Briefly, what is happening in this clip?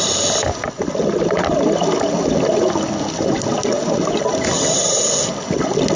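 Scuba diver breathing through a regulator.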